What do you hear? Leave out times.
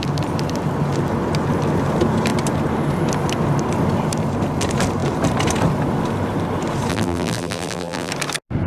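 Steady road and engine rumble heard inside a moving car at highway speed, with scattered sharp crackling clicks throughout.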